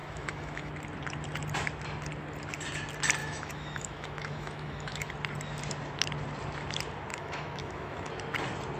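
A white-handed gibbon making faint chewing and mouth clicks close to the microphone, over a low steady hum.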